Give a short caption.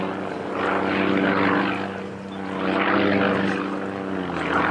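Sukhoi Su-31 aerobatic plane's nine-cylinder radial engine and propeller running through aerobatic manoeuvres, swelling and fading in loudness.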